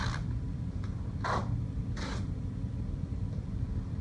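Masking tape being pulled off the roll and stretched onto a whiteboard: three short, faint rasping rips, one at the start, one about one and a half seconds in and one just after two seconds.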